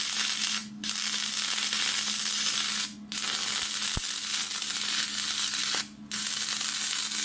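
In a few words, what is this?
welding arc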